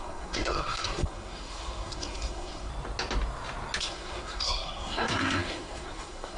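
Power-supply cables and connectors being handled and plugged in inside an open steel computer case: scattered light clicks and small metallic clinks, a sharper knock about half a second in, and a short rustle of cable near the end.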